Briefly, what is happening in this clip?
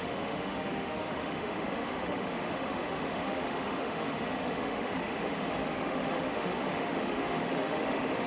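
Cabin sound of a 419-series electric train pulling away from a station: a steady rumble of motors and wheels that slowly grows louder.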